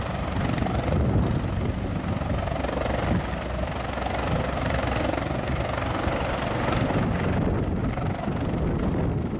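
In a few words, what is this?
helicopter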